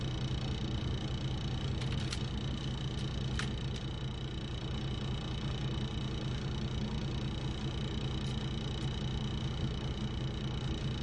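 Boat engine idling steadily, with a few faint clicks.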